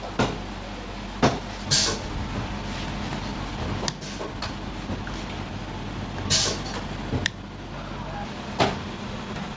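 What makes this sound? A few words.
food preparation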